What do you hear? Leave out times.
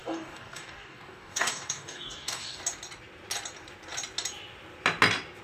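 Metal hand tools clinking and knocking on a generator engine as its cylinder head bolts are loosened with a wrench, in scattered sharp clicks.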